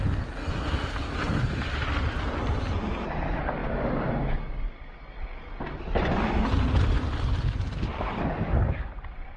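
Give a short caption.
Wind buffeting the microphone while a Scott Genius full-suspension mountain bike rolls fast down a dirt trail, with tyre noise and rattles and knocks from the bike over bumps.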